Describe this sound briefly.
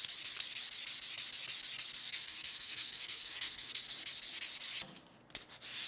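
Hand sanding wood with a folded piece of sandpaper.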